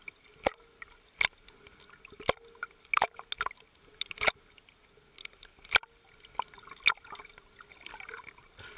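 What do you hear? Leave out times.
Underwater sound of a snorkeler's camera in the sea.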